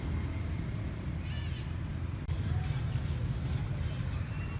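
A macaque gives a short, high squeal about one and a half seconds in, with fainter calls later, over a steady low rumble.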